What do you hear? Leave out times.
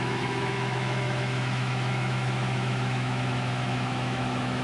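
Heavily overloaded multi-axle lorry's diesel engine pulling through a hairpin bend on a ghat road.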